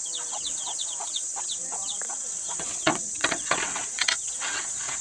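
Backyard chickens clucking and small birds chirping over a steady high insect drone. From about three seconds in there are a few sharp clicks of a fork against a plate.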